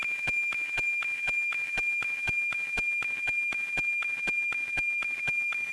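NOAA-19 weather satellite's APT image signal received on an RTL-SDR: a steady high tone with a regular ticking at about four ticks a second, the line-sync pulses of the picture transmission. The signal comes through clear and strong over light hiss.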